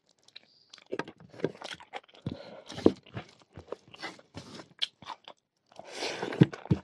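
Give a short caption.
Close-up sounds of a person eating rice and pork curry by hand: dense, irregular crunching and chewing.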